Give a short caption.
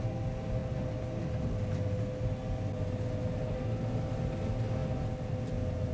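Combine harvester running under load while harvesting corn, heard from inside its cab: a steady low drone of engine and threshing machinery with a constant high whine over it.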